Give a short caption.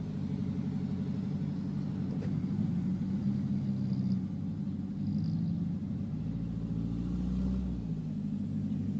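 Engines of a slow-moving convoy of modified Suzuki Jimny off-road 4x4s passing close by. The engine note rises and falls several times as they rev and ease off.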